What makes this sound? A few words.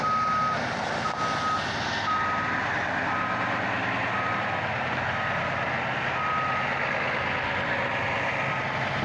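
backup alarm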